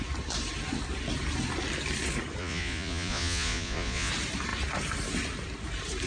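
Scratching and scattered taps of a long wooden stick's tip drawn across a large sheet of paper on the floor, with a few footsteps.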